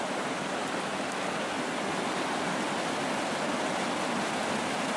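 Fast-flowing, mud-laden creek rushing steadily, growing slightly louder toward the end.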